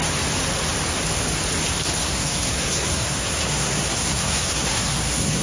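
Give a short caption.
Falling water: a steady splashing hiss with many small drop ticks through it, with a steady low hum underneath.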